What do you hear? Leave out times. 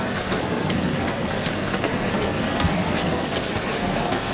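Rain falling on a river: a steady hiss with a low rumble underneath and faint light ticks throughout.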